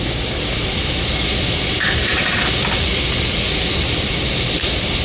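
Fenugreek, mustard and cumin seeds crackling faintly in hot oil: a low steady sizzle with a few sharp pops about one and a half seconds in and a louder pop near the end.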